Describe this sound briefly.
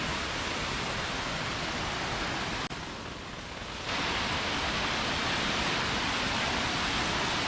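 Fast mountain river rushing over rocky rapids: a steady, full whitewater rush.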